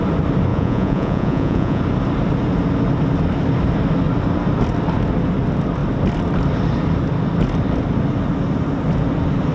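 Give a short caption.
Steady engine and tyre road noise inside the cabin of a moving car, a constant low hum.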